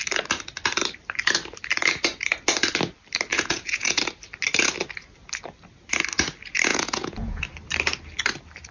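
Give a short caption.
A cat chewing crunchy dry food close to the microphone: groups of sharp crunches with short pauses between them.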